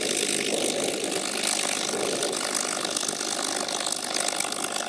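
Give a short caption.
North American TP-51C Mustang's V-12 Merlin engine running at low taxi power, with the propeller turning as the aircraft taxis past.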